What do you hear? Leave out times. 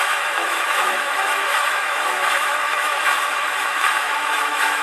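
An old acoustic-era 78 rpm shellac record plays back through a large gramophone horn. Its steady surface hiss and crackle are the loudest part, with faint low singing and accompaniment underneath.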